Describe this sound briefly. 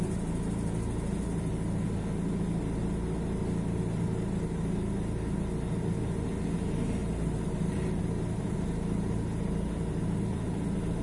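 Mercedes-Benz OM 457 LA six-cylinder turbodiesel of an O-500MDA articulated bus, running at a steady, unchanging engine speed with a low, even drone.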